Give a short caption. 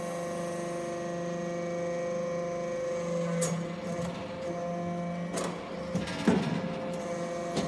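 XB315 hydraulic briquetting press for aluminium chips running with a steady hum from its hydraulic pump.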